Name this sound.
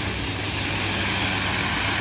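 cleaning machine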